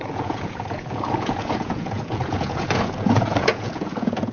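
Thin ice crackling, crunching and scraping against a small boat's hull as the boat is pushed slowly through it on an electric trolling motor, with many irregular cracks.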